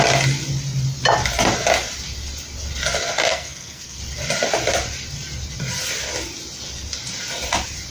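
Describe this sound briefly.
Kitchen knife cutting nopal cactus pulp into small squares.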